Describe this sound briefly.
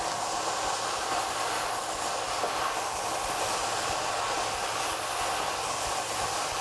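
Sliced red cabbage, carrot and peppers sizzling steadily in a little olive oil in a hot stainless steel pan as they are stir-fried with a wooden spoon, with a few brief knocks of the spoon against the pan.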